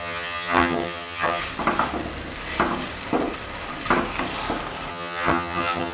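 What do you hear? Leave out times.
Wooden spatula stirring and scraping spice-coated fried potato and raw banana pieces around a coated frying pan, with irregular scrapes over a steady sizzle of the mustard-oil masala frying.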